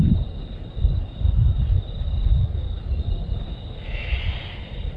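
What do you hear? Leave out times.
Kookaburras calling.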